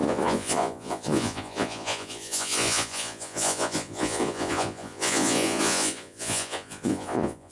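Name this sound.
plastic bag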